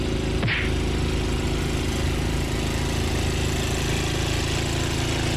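Small gasoline engine of a two-stage snowblower running steadily under load. A single brief sharp noise cuts in about half a second in.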